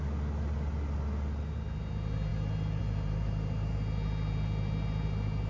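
Cabin drone of a Cessna 172P's four-cylinder Lycoming engine and propeller in flight, running steadily. The drone steps up slightly in pitch about one and a half seconds in.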